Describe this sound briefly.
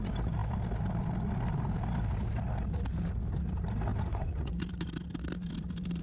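Excavator engine running under load while its hydraulic breaker hammers concrete.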